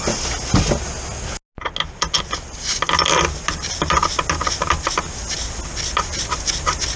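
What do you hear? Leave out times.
Small metallic clicks, taps and rattles of hand tools and bolts being worked at the top of a gearbox casing.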